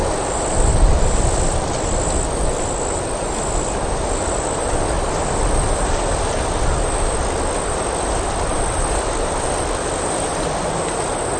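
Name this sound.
insect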